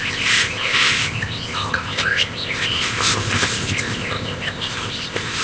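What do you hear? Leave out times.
Wild birds calling outside.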